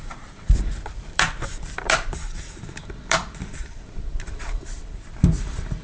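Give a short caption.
Plastic back cover of an Amazon Kindle Keyboard being pressed on by hand, its clips snapping into place one at a time. A string of sharp clicks at irregular intervals, with soft rubbing and handling noise between them.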